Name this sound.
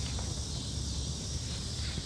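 softball bat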